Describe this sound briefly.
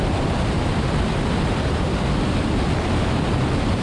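Steady, loud rush of wind on the microphone of a camera mounted on an airplane climbing out after takeoff, with the airplane's engine noise blended into it. It stays even throughout, with no separate events.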